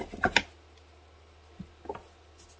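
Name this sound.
pencil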